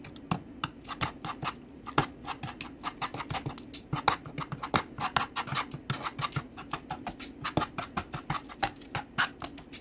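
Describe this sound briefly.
Metal forks shredding cooked chicken breasts on a plastic cutting board: rapid, irregular scraping and tapping of the tines against the board. A steady low hum runs underneath.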